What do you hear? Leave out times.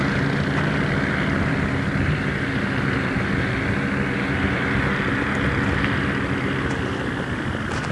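An engine running at a steady pitch, growing slowly fainter.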